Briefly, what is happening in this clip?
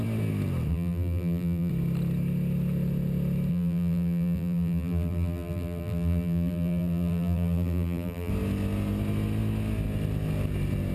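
Motorcycle engine running hard on track, heard from the bike itself.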